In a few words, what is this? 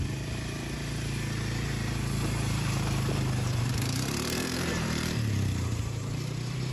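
ATV engine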